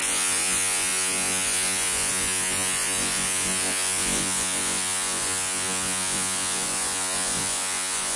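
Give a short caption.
Overflow water from a full lake pouring in a thin sheet over a long concrete weir and rushing white and foaming down the apron below: a steady rush of falling water, with a few low bumps now and then.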